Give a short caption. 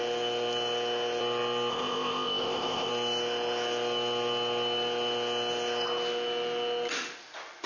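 Small lathe motor running at a steady speed with a constant hum and whine while a 1cc model engine cylinder is lapped on a spinning piston.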